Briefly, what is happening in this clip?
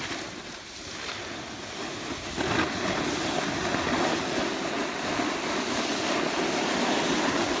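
Steady rushing scrape of gliding downhill over snow, with wind buffeting the microphone.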